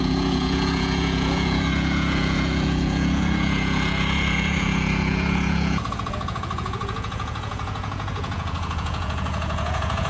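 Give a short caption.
A small power tiller's engine running steadily.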